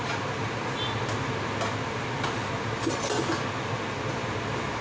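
Stainless-steel pot and its lid clinking a few times, with the loudest knocks about three seconds in, as the pot is tipped over the sink to drain.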